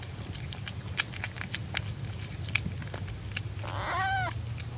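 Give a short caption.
Five-day-old kittens mewing in short, thin, high-pitched cries that rise and fall.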